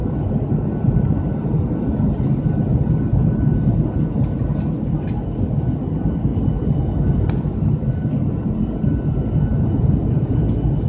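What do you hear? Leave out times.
Steady cabin noise of a jet airliner in flight, heard from inside near the wing: a low rumble of the engines and airflow with a faint steady whine above it.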